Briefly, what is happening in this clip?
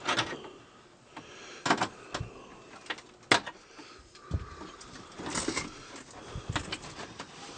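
Scattered sharp knocks, clicks and rustling of the loosened hard-plastic dashboard and its wiring being handled in a 2002 Ford F-150's cab.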